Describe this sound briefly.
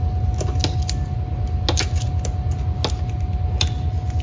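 Hand tools and metal parts clicking and tapping at irregular intervals during work on a car's driveshaft carrier bearing support, over a steady low hum and a faint steady high tone.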